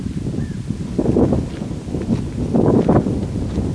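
Wind blowing across the microphone on an open shore, a low rumble that swells twice, about a second in and again near three seconds.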